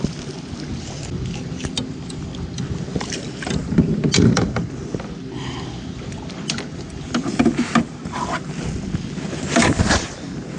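Scattered knocks and clatters of gear being handled on a plastic fishing kayak, the loudest about four seconds in and again near the end, over a low steady wash of water and wind.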